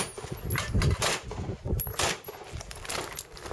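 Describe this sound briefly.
Pistol shots fired in quick pairs and short rapid strings, about two dozen in all.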